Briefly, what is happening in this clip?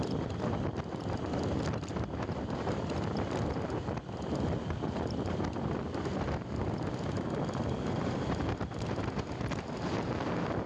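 Steady wind rushing over the microphone of a moving motorcycle, with the motorcycle's running noise underneath.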